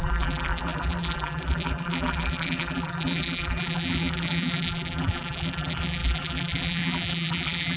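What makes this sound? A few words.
passing train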